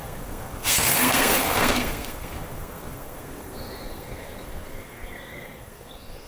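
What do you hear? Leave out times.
Outdoor ambience.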